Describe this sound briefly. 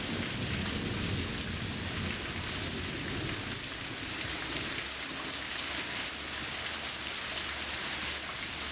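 Steady rain falling throughout.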